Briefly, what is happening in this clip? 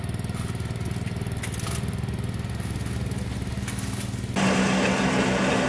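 A steady mechanical hum with a few faint clicks.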